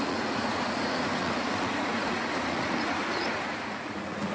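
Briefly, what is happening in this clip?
Model trains running on a model railway layout: the steady whirr of their motors and the rumble of wheels on the track.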